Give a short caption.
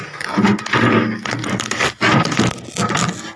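Plastic parts and packing material inside a new fridge being handled.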